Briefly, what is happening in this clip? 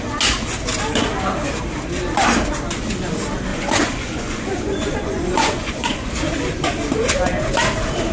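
Badminton rally.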